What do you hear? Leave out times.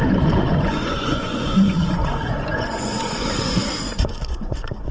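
Scuba diver breathing through a regulator underwater.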